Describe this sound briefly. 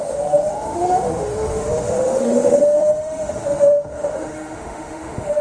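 Emergency vehicle siren wailing over street traffic noise.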